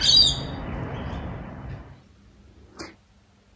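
A single short, high-pitched bird call about a third of a second in, over faint outdoor background noise that cuts out about two seconds in. A brief faint click follows near the three-second mark.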